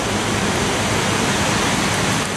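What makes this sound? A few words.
rushing noise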